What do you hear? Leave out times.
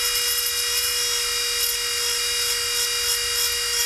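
Handheld Minicraft rotary tool running steadily with a high whine, its fine bit grinding the plastic of a headphone battery door.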